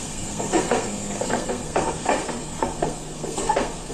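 A wooden spatula stirring vegetables and grated coconut in a non-stick kadai, making a string of short, irregular scrapes and taps against the pan.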